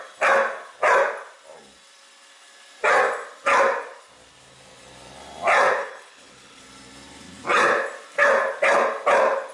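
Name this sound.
dog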